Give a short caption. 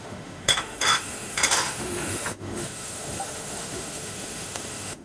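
Spoons and cutlery clinking against bowls and plates as people eat breakfast.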